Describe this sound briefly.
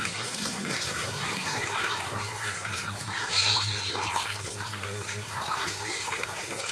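Coconut-milk vegetable stew simmering in a wok and being stirred with a plastic spatula: wet sloshing and bubbling over a steady low hum.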